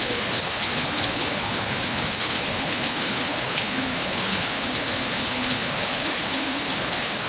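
Steady rain falling on thatched roofs, grass and wet stone paving, with water running off the thatch eaves.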